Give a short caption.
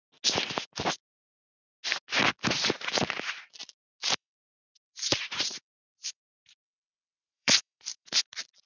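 Rubbing and scratching noise against a phone's microphone, coming in irregular bursts with short silent gaps between them.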